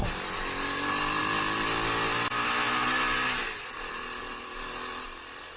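Motorcycle engine running steadily while riding, with a sharp knock just after the start; the sound fades away near the end.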